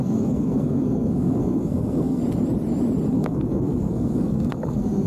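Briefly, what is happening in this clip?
Steady low rush of wind buffeting an action camera's microphone as the rider descends at speed, mixed with the hiss of sliding over snow. A faint thin whistle wavers above it for much of the time.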